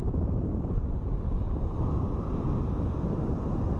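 Strong wind buffeting the microphone in a steady low rumble, with ocean surf washing on the beach underneath.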